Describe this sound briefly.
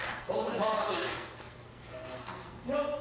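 Table tennis rally: the ball clicking off the paddles and bouncing on the table in quick, repeated sharp ticks.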